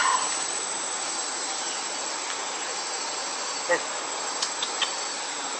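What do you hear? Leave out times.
Steady high-pitched insect drone.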